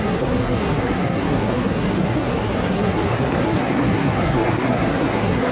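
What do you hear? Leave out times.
Ocean surf.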